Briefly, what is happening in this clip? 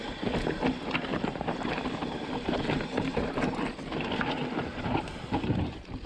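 Full-suspension mountain bike descending a steep, dusty, rocky dirt trail: tyres rolling and crunching over dirt and stones, with the bike's chain and parts rattling and clattering over the bumps.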